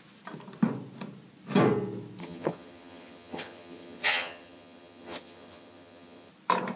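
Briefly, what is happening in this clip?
Metal rollers of a roll laminator being taken off and pushed back into their end holders: a series of clunks and short scraping knocks.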